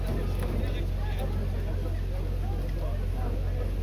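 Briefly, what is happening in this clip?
A crowd of men talking and shouting over one another while they force a metal gate, over a steady low rumble.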